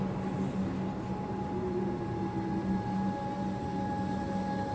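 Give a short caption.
Comeng electric suburban train moving past along the platform. A steady rumble of wheels on rail is overlaid by a constant whine from the train.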